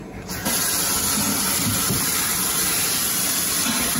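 Steady hiss of water that starts suddenly about half a second in.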